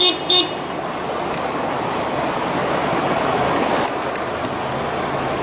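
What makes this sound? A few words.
car horn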